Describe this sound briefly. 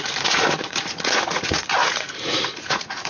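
Foil Bowman Chrome baseball-card pack being torn open and crinkled by hand: a run of sharp crackles and rustles.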